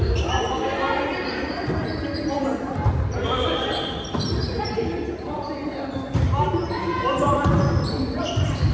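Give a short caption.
Indoor volleyball rally in an echoing gymnasium: the ball is struck again and again, giving short sharp thuds among players' voices calling across the court.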